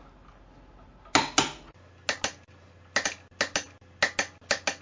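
Click-type torque wrench set to 68 ft-lb, breaking over in sharp double clicks again and again as it is pulled on the bolts holding the ring gear and signal plate to a Nissan VK45DE crankshaft. Each click marks the set torque reached. The clicks start about a second in and come about two pairs a second.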